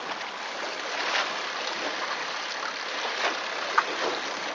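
Steady rush of choppy sea water around a small boat, with a few brief louder swishes and one short sharp click about four seconds in.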